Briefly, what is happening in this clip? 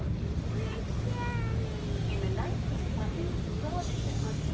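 Tour boat's engine running steadily, a low drone, with passengers' voices faint over it.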